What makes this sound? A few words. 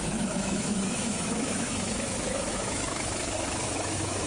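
helicopter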